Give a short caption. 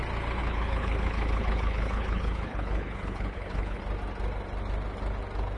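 Ford 6600 farm tractor's engine running steadily as it drives past close by towing a loaded trailer, slowly getting quieter as it pulls away.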